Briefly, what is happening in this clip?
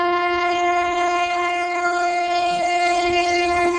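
Indian Railways express train passing at high speed.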